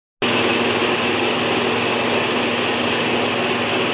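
A 3-in-1 electric rice mill with hammer mill and blower running steadily: an even rush of motor and blower noise over a steady low hum.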